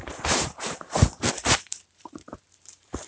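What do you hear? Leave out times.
A small dog chomping and gnawing a chew bone held between its paws: irregular crunches and clicks of teeth on the bone.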